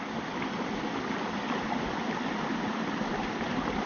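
Small mountain creek running: a steady rush of water.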